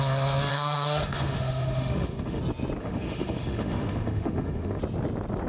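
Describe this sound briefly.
Renault Clio R3 rally car's engine revving hard as it accelerates past close by, its pitch rising and falling through quick gear changes.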